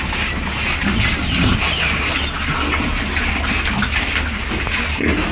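Pigs eating pellet feed off a concrete floor: a steady run of small crunching clicks from chewing, with one sharp knock about five seconds in.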